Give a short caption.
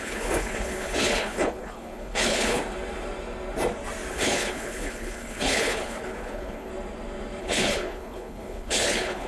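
Nevada Northern No. 81, a Baldwin 2-8-0 steam locomotive, chuffing slowly as it moves at low speed.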